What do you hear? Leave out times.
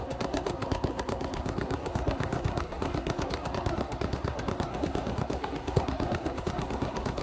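1939 John Deere Model A two-cylinder tractor engine running with a fast, steady popping exhaust beat.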